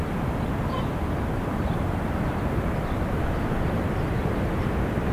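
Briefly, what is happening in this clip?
Steady low rumbling noise, with a few faint, brief high chirps scattered through it.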